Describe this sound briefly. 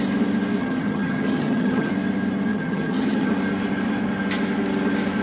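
Marvel Series 8 Mark II vertical band saw running steadily while its blade cuts through a clamped steel angle, a steady hum with scattered sharp ticks.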